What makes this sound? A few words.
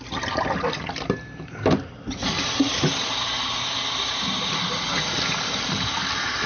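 water tap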